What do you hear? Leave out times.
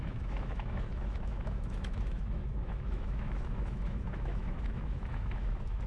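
Wind buffeting the microphone: a steady low rumble with no clear pitch, with scattered faint clicks and rattles.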